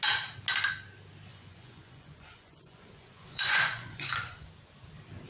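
Metal spoon clinking against dishes four times in short sharp chinks: two close together near the start, then two more a little over halfway through.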